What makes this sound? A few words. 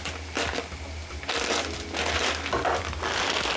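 plastic bag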